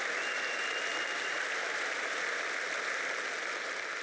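A large audience applauding, a steady wash of clapping that eases slightly near the end.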